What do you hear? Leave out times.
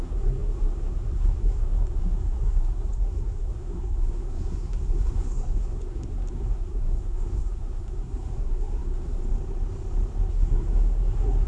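Car driving slowly along a narrow rural lane, heard from inside the cabin: a steady low rumble of engine and road noise with a steady hum underneath.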